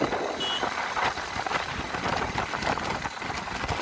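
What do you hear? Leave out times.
Road vehicle travelling along a road, heard from on board.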